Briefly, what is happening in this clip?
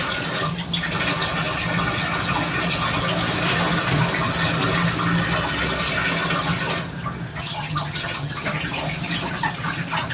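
Kitchen tap running faintly into the sink during hand dishwashing, the flow pausing briefly a few times.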